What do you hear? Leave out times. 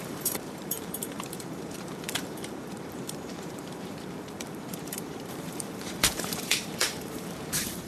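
Wood campfire crackling.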